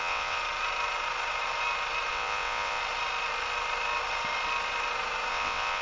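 Radio-controlled scale model Komatsu hydraulic excavator running: a steady high whine from its electric hydraulic pump, with several held tones and no change in pitch.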